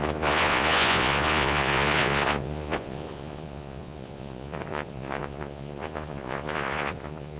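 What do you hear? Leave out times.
Motorcycle engine running at a steady speed under heavy wind noise on the microphone.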